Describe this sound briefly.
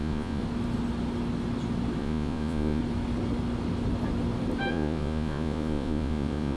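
Running noise inside a Metrolink commuter train car moving at speed: a steady rumble with a constant low hum.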